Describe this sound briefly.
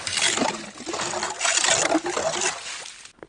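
Hand ice auger boring into lake ice.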